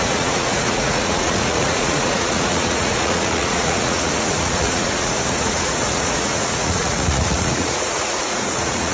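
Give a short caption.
Floodwater rushing steadily through a debris-clogged metal drain grate, a constant even roar of falling water.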